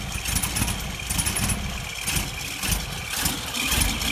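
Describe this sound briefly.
1968 VW Bay Window camper's air-cooled flat-four engine idling unevenly just after starting, heard at the open rear engine bay, with light rapid ticking over the running. It is ticking over on its own without the accelerator pressed.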